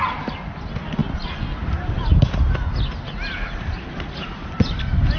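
Sharp thuds of a ball being kicked on a grass field, twice, about two and four and a half seconds in, over distant voices chattering.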